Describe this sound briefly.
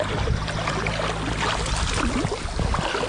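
Water running over a shallow river rapid beside a kayak, with irregular splashes and knocks as a just-hooked fish is played and handled at the boat's side.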